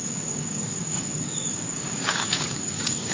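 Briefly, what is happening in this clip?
Steady, high-pitched insect chorus of crickets, with a few short chirps and scattered soft clicks.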